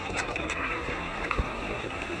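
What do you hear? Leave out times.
Wind on the microphone and water lapping against a kayak hull: a steady rushing.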